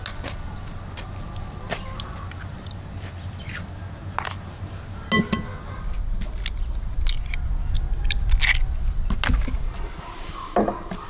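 Eggs tapped and cracked against the rim of a glass mixing bowl: a scattering of sharp clicks and taps, the loudest about five seconds in.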